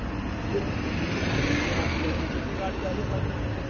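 Road traffic noise from cars idling and creeping forward in a queue, a steady engine rumble that swells a little about halfway through, with indistinct voices in the background.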